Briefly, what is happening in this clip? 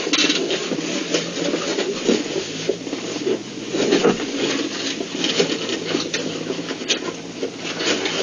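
Cheetah mother licking and grooming her newborn cubs while they shuffle and suckle.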